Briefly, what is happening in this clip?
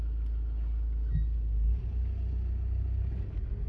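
Car running and driving slowly, heard from inside the cabin as a steady low rumble.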